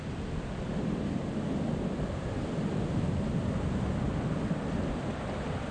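Ocean surf breaking and washing up a beach, with wind buffeting the microphone: a steady, heavy rushing noise with no distinct events.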